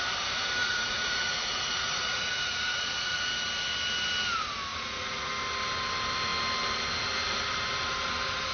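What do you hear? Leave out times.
TOCMOC T200 cordless stick vacuum running with its carpet brush head on carpet: a steady high motor whine over a hiss of air.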